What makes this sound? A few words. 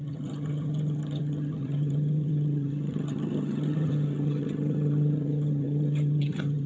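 hammer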